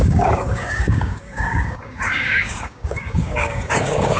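Dogs making short barks and yips during a tug-of-war over a frisbee, with low thumps near the start.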